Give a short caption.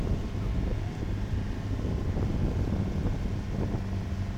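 Sightseeing boat's engine running steadily under way, a low drone.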